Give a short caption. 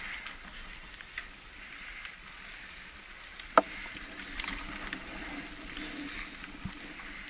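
Mountain bike rolling along a dirt trail: steady rolling noise from the tyres and the bike, with a few sharp clicks or knocks scattered through it.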